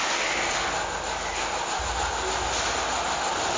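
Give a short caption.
Metal straightedge being dragged and worked back and forth across wet cement mortar to screed a floor level: a continuous gritty scraping.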